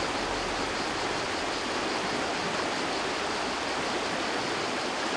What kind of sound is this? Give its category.
Sound effects > Natural elements and explosions